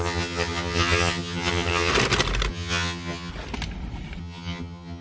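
Paper fast-food bags and cardboard boxes rustling and crinkling as they are handled, with a brief low rumble about two and a half seconds in.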